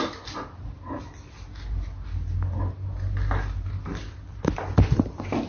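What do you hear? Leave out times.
Scuffling and rustling of a dog and cat at play around a bathtub.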